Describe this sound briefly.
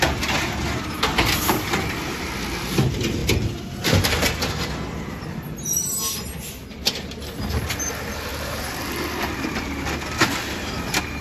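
Garbage truck at work at the curb: its engine revs up and down.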